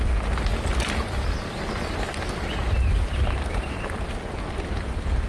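Fat tyres of a Fat Tad recumbent trike rolling and crunching over a sandy dirt trail, with a low rumble and scattered small crackles. Faint birds chirp a few times about two and a half seconds in.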